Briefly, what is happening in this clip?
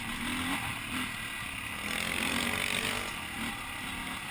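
Dirt bike engine running under way, revving up and down.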